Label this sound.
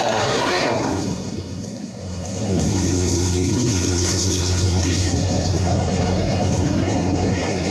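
freight train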